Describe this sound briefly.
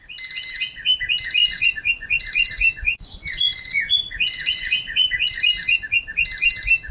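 A phone alarm with a birdsong tone.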